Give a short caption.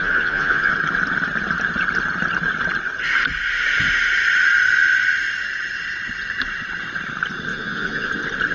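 Scuba diver's regulator breathing underwater.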